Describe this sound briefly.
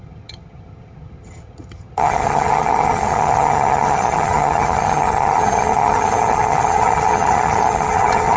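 Lathe spinning a purpleheart blank with a steady motor hum.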